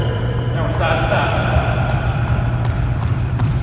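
Light thuds of feet hopping on a hardwood gym floor, over a steady low hum, with a brief high squeak near the start.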